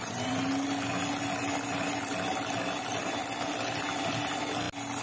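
Kenwood electric hand mixer starting up and running steadily, its beaters whipping toffee into whipped cream in a glass bowl. The motor's pitch rises as it starts, then holds level, with a short break about five seconds in.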